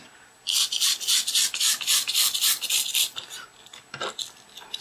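Toothbrush bristles scrubbing a rubber remote-control button mat wet with isopropanol, in quick strokes about four a second, cleaning the carbon contact pads. A single knock comes just before the scrubbing starts; the strokes thin out about three seconds in and pick up again near the end.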